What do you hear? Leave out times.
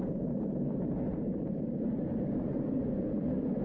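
Steady wind noise on the microphone and wheels rumbling on the track during a roller coaster ride.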